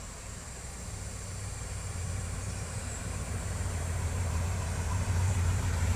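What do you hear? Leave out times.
1956 Ford Thunderbird's 312 V8 with dual exhaust, a low rumble that grows steadily louder as the car drives up and passes close by.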